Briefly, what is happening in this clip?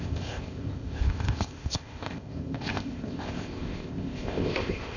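Scattered knocks, clicks and rattles from gear being handled aboard a fishing kayak, over a steady low wash of wind and water.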